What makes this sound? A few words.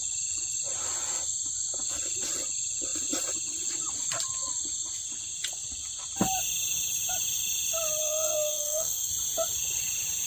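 crickets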